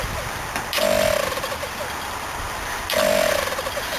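Opened hermetic reciprocating fridge compressor running on a high-start-torque relay and 60 µF start capacitor, with a steady low mechanical hum. A sharp click, followed by a brief tone of about half a second, comes about a second in and again about three seconds in.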